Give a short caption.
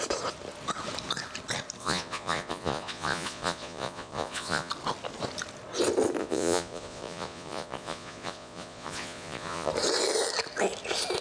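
Close-miked eating sounds of soft, sauce-coated beef bone marrow: wet chewing and lip smacks as a steady run of small clicks.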